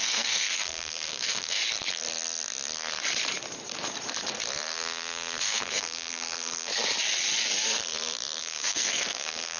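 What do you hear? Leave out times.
VEVOR 3500W electric demolition hammer pounding its bit into a large rock, sped up into a fast, continuous buzzing rattle.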